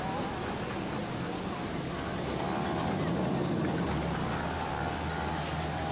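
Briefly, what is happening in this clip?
Evening lakeside ambience: a steady, high-pitched insect chorus.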